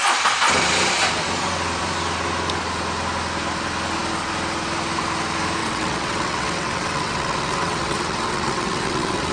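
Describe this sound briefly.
A 2013 BMW R1200GS Adventure's boxer-twin engine starts and catches at once.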